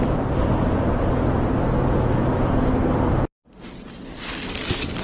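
A steady low outdoor rumble that cuts out abruptly just past halfway. The sound returns quieter, and near the end footsteps crunch on dry fallen leaves.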